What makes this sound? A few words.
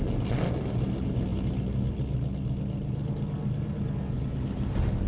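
car engine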